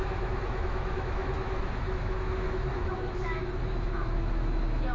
Neihu Line, Taipei City - Compartments in the MRT
from Dazhi station to Zhongshan Junior High School station
Binaural recordings, Please turn up the volume a little
Zoom H4n+ Soundman OKM II
16 February 2014, 19:27